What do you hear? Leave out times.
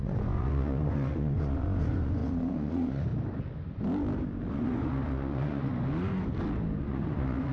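Dirt bike engine heard close up from on board, revving hard and falling back again and again as the rider works the throttle around a supercross track.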